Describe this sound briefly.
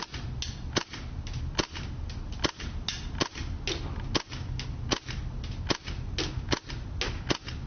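KWA MP7 gas-blowback airsoft submachine gun running on propane and firing semi-automatic.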